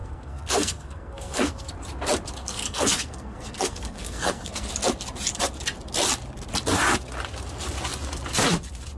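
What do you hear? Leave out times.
Protective plastic film being stripped off a printed panel.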